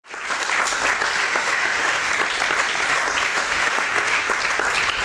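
Audience applauding, the clapping cutting in abruptly a fraction of a second in.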